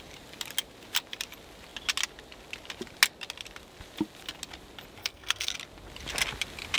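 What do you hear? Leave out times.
A tripod being folded up by hand: irregular sharp clicks and clacks of its legs and leg locks knocking together and snapping shut.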